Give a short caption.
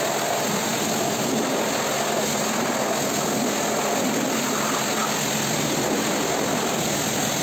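High-pressure washer jet spraying water over a car's engine bay, a loud, steady hiss. It is rinsing off a dielectric engine cleaner after its soak time.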